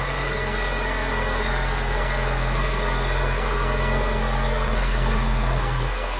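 2006 Honda Civic Si's four-cylinder engine idling steadily, running just after the power steering system was refilled.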